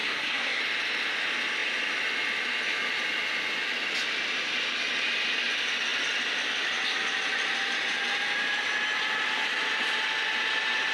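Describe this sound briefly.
A model train's electric motor and gearing whirr steadily.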